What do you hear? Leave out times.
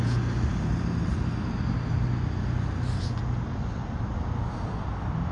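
Steady low rumble of motor traffic.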